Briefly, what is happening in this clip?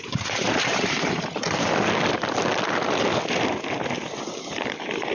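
Rustling and crackling of leaves and grass, with irregular footsteps and knocks from a handheld phone being moved quickly on foot past tall plants.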